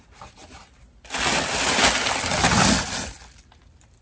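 Crinkly rustling of packaging being handled, starting about a second in and lasting about two seconds.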